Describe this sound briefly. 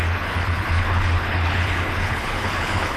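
City street traffic: cars and a bus running past on the road, an even wash of engine and tyre noise over a steady low rumble.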